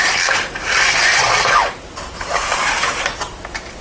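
The plastic carriage of a Silver Reed LK-150 knitting machine being slid along its needle bed by hand, a rubbing, rattling scrape that comes in two pushes with a short break about halfway.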